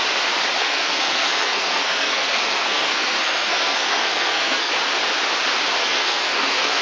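Water of a small stream running steadily down a narrow stone channel over rocks.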